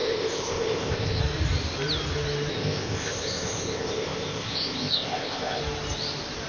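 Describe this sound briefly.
Many small birds chirping and twittering faintly throughout, over a faint low monotone chant in long held phrases with short breaks: Buddhist chanting from the village.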